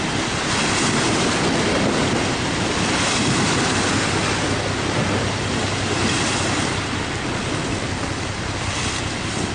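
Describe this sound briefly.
A 499-ton coastal container ship passing close: the rushing wash of its bow wave over a steady low diesel drone, with wind buffeting the microphone.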